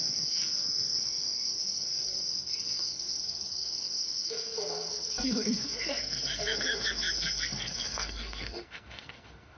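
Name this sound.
insects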